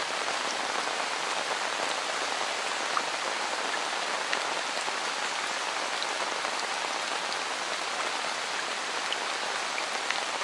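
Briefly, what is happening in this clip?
Steady rain falling, an even patter with scattered sharper single drop hits.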